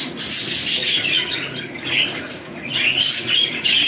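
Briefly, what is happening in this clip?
Budgerigars chattering.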